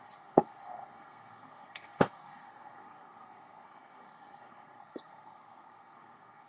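Sharp taps and clicks from handling a smartphone: two loud ones within the first few seconds and a fainter one about five seconds in, over a faint steady hiss.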